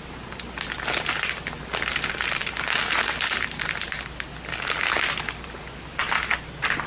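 Clear plastic packaging holding small bags of diamond-painting drills crinkling in irregular bursts as it is handled and turned over, loudest about three and five seconds in.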